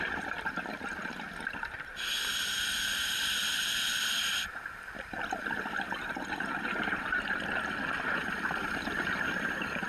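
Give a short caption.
Scuba diver breathing underwater through a regulator, heard from inside the water.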